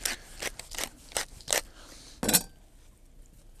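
Hand pepper mill grinding peppercorns: a run of crisp, crunchy clicks, about four a second, that ends with its loudest click about two and a half seconds in.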